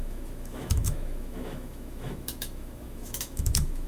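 A few scattered keystrokes and clicks on a computer keyboard, in small groups about a second in, around two and a half seconds and again near the end, some with a low thud under them.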